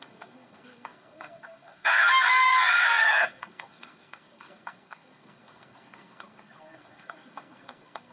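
Gamecock crowing once, a short crow about a second and a half long, starting about two seconds in.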